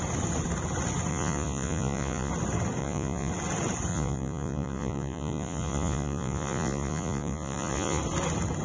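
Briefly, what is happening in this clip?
Multirotor drone's electric motors and propellers whirring steadily, heard close from the camera mounted on the drone, with a hiss over it and a motor pitch that wavers a little as it flies.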